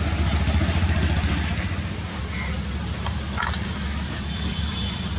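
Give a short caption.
Distant diesel locomotive engine running, a steady low hum.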